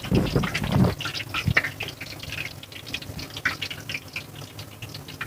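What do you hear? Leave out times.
Hot oil crackling and popping in a steel kadhai as batter in a metal strainer deep-fries into a basket for basket chaat.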